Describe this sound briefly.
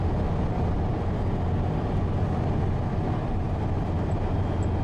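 Hino tow truck's diesel engine and tyre noise heard inside the cab at highway speed: a loud, steady low drone.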